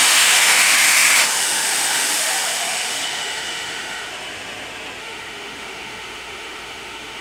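Wall-mounted stainless-steel hand dryer in a train restroom blowing loudly, then shutting off suddenly about one and a half seconds in. Its motor winds down over the next few seconds, leaving the steady hum of the railcar.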